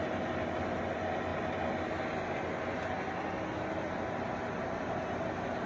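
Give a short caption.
1943 American Pacemaker 20x48 geared-head engine lathe running, a steady mechanical whine of gears and motor.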